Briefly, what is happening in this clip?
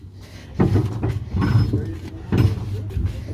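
Hand-wheel brake of a 1948 electric mine locomotive being turned by hand, its mechanism clunking.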